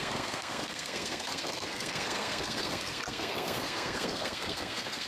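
Gritty crunching of footsteps on sandy stone steps: a dense, steady crackling hiss with irregular small crunches.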